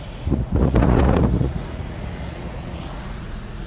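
Road and wind noise while riding in a vehicle at highway speed, with a louder rush lasting about a second, about a second in.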